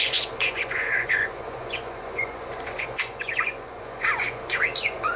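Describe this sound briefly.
Budgerigar chattering to itself in a soft, mumbled warble: a continuous stream of quick chirps, clicks and short whistled notes. This is the quiet talking a budgie does while perched.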